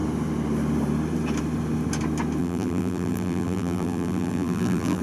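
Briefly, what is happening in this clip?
JCB 3DX backhoe loader's diesel engine running steadily under load while it digs soil and swings the bucket to load a lorry, with a few short sharp knocks scattered through.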